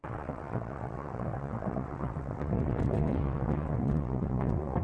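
Thunderstorm: rolling thunder over rain, starting abruptly and swelling to its loudest about three seconds in, with a few sharp crackles.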